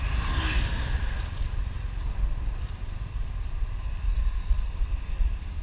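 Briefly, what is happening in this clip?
Motorbike riding along with its engine running and wind rushing over the microphone, a steady rumble and hiss.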